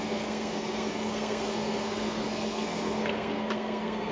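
Steady mechanical hum with a low drone running evenly throughout, with a few faint light ticks of a spice shaker being shaken over the tray.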